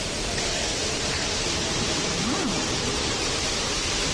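Steady rushing noise of water falling in an indoor water feature, with a faint click about one and a half seconds in.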